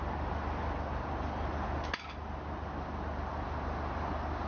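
Steady outdoor city ambience: a continuous rumble and hiss of road traffic, with one brief click about two seconds in.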